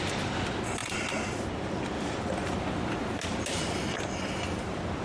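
Sharp plastic clicks and knocks, about seven scattered over a few seconds, as the under-hood fuse box cover is handled and snapped shut.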